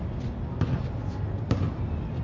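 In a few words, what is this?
basketball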